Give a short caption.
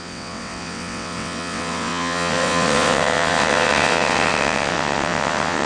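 E5-series Shinkansen bullet train approaching along the station track.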